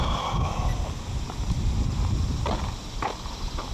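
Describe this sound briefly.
Electric RC car's motor on an 8S battery during a speed run.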